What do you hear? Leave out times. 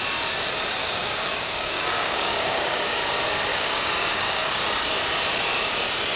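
Osaka 2,300 W abrasive cut-off saw with a 355 mm wheel grinding steadily through 48 mm square steel box tubing. The wheel's loud, high-pitched grinding in the steel runs without a break through the cut.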